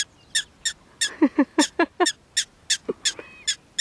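Black-tailed prairie dog giving repeated sharp alarm barks, about three a second, in a steady even rhythm. A lower, rapidly pulsing sound joins in between about one and two seconds in.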